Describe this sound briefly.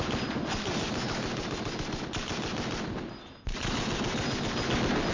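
Sustained rapid automatic gunfire from submachine guns, loud and nearly continuous.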